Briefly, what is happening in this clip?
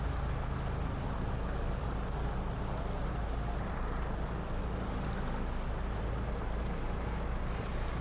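Yamaha Mio Gear 125 scooter's single-cylinder engine running steadily at speed as the rider tests it on the road, over heavy wind and road noise on a helmet-mounted microphone.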